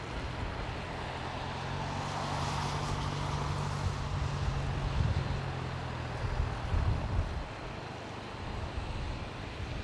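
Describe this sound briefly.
Boeing 767-300F freighter's General Electric CF6 turbofans running as the jet rolls out and slows along a wet runway after landing: a steady jet rumble.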